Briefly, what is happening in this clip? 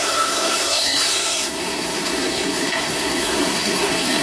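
Bandsaw running and cutting a curve through particleboard: a steady machine hum with the hiss of the blade in the chipboard.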